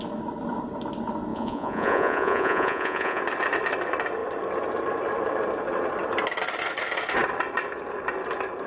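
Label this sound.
marbles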